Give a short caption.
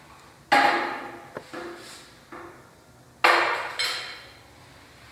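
Glassware set down on a tabletop.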